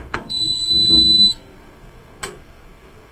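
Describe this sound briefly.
Washing machine being started: a few faint clicks.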